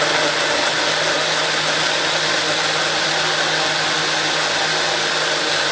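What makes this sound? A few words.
blender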